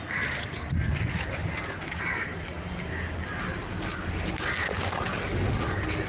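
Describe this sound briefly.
Birds calling faintly and repeatedly in the open air, with leaves rustling and rubbing against the phone as it is pushed through bitter gourd vines.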